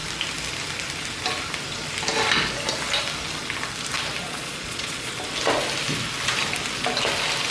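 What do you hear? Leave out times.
Raw crab pieces frying in a little oil in a wok, sizzling, with a wooden spatula knocking and scraping against the shells and pan as they are stirred.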